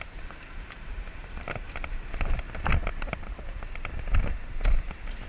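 A bicycle and its mounted camera rattling and knocking as the bike rides over paving and road surface: irregular clicks with a few heavier thumps, the loudest about four seconds in, over a low wind rumble on the microphone.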